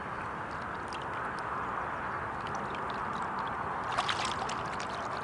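Lake water sloshing and lapping as a common carp is slipped back from the angler's hands. A few sharper little splashes come about four seconds in, over a steady background rush.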